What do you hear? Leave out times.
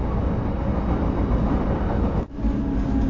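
Electric train running at speed, heard from inside the carriage: a steady rumble of wheels on the rails with a whine that comes and goes. The sound is broken by several abrupt cuts.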